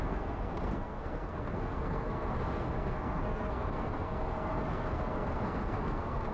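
Wind rushing over the microphone of a motorcycle riding at highway speed, mixed with the bike's engine and tyre noise. A faint steady whine runs through the middle.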